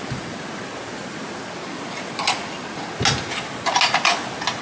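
About half a dozen faint, sharp clicks and taps, spaced irregularly through the second half, from small plastic scale-model parts being handled.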